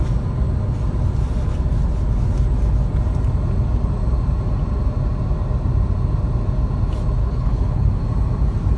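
Steady low rumble of idling vehicle engines, heard from inside a stopped car's cabin.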